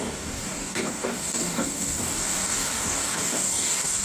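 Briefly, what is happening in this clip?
Cabbage, potato and fish-head curry sizzling in a metal kadai as a metal spatula stirs it.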